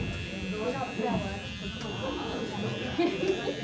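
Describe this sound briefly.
Electric hair clippers buzzing steadily as they shave a boy's head, with chatter from people in the room underneath.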